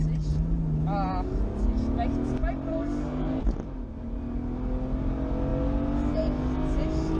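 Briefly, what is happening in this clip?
Interior sound of a BMW rally car at full speed on a tarmac stage: the engine revs hard and climbs in pitch through the gears, dropping at each shift or lift.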